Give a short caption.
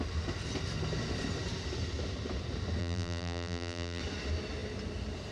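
Amtrak California Zephyr's Superliner passenger cars rolling past close by, wheels clicking over rail joints over a steady rumble with faint high ringing tones.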